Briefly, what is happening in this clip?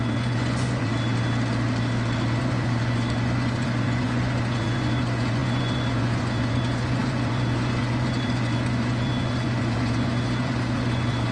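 A road milling machine and a Volvo FH dump truck running together in a steady, loud diesel drone as milled asphalt is conveyed into the truck.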